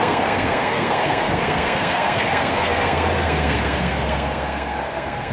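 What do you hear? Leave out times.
Coaches of a Rajdhani express train rushing past a station platform at speed: a steady rush and rattle of wheels running over the rails.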